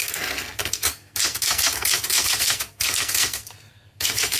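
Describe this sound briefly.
1958 Adler Special manual typewriter being typed on at a fast pace: a rapid clatter of type bars striking the paper, broken by several brief pauses.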